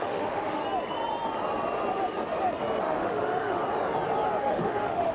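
Football crowd cheering and shouting in celebration of a late home goal, many voices overlapping in a steady din.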